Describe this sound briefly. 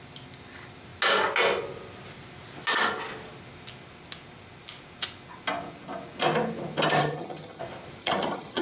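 Steel bandsaw blade-guide parts clinking and clanking as they are taken apart, handled and set down on the saw's metal table. Scattered single knocks, a few of them sharp and loud.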